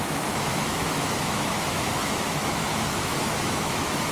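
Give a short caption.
Steady rushing of whitewater river rapids pouring over rocks.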